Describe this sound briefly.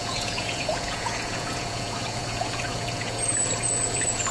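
Water trickling and pouring into a garden pond, over a steady low hum. A few sharp knocks.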